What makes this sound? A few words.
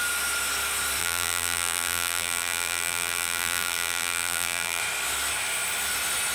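circular saw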